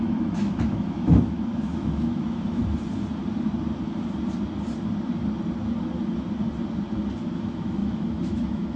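A steady low hum of kitchen background noise, with a few light clicks and knocks as vegetables are taken out of the fridge; one louder knock comes about a second in.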